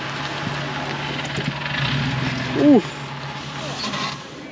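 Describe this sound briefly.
Toyota FJ Cruiser's 4.0-litre V6 running at low revs as it crawls over snow-covered boulders.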